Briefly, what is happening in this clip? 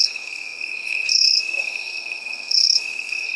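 Crickets and grasshoppers calling in field grass.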